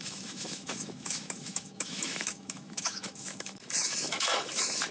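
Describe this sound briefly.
Dry debris being cleared by hand from a brick kiln opening: scattered clicks and knocks of sticks, wire and brick fragments being pulled and dropped, over a steady low hum.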